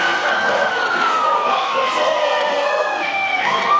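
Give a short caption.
Several overlapping siren-like wails over steady crowd noise.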